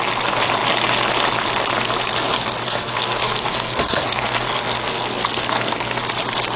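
Egg masala gravy simmering in a stainless steel kadai, a steady bubbling hiss, with a few light clicks of a perforated metal spoon against the pan as it cuts and turns the cooking eggs, over a steady low hum.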